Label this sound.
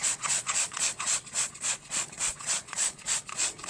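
spray bottle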